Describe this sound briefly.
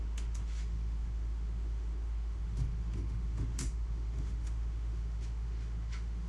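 A steady low rumbling hum, with a few short light clicks and taps as small parts, rubber seals and tools are handled on a workbench.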